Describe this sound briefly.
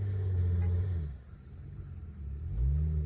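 Jeep Wrangler's engine revving hard as the vehicle struggles through soft dune sand.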